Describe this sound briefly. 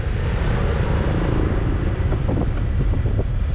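City street traffic heard from a moving bicycle, with wind rumbling on the microphone.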